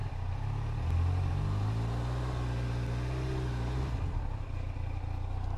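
Kawasaki Z900 inline-four engine running steadily at idle. From about a second in, its pitch climbs gradually for a few seconds, then drops back just past three and a half seconds in.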